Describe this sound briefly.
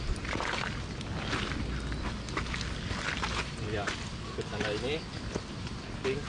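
Footsteps of a hiker walking on a wet dirt forest trail, irregular soft steps and knocks over a steady low rumble on the microphone.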